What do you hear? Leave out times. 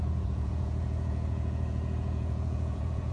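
Fishing boat's diesel engine running at a steady speed, an even low drone that does not change.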